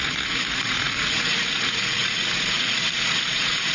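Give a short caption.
Vintage Oh Boy! Oberto hydroplane's engine running steadily at speed, heard from on board over a rushing hiss of water spray.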